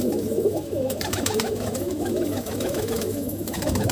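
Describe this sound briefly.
A flock of domestic pigeons cooing over one another in a continuous, overlapping low chorus.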